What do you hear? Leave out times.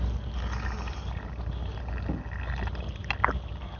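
A fishing boat's steady low rumble, with water sloshing and dripping and a few small knocks scattered through.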